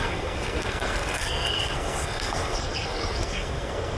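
Shallow river riffle running steadily, with a couple of sharp clicks and a few short, high bird chirps in the last second or so.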